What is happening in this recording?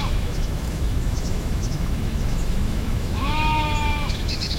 Farm in early afternoon (Sheeps, Dog, Birds...)
A farm in Portalegre, Portugal. You can hear sheeps, a dog in the distance, birds...
Recorded with a Zoom H1n.
field-recording, dog, soft, nature, cold, ambiance, bird, bleat, wind, bark, ambient, light, trees, sheeps, bleating, barking, leaves, forest, winter, birds, fie